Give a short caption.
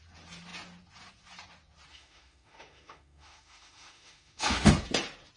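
A padded envelope rustles and scrapes as it is pushed through a door's metal letterbox.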